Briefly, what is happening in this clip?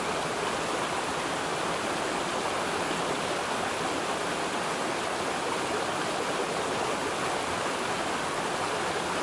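Running water: a steady, even rush with no breaks or changes.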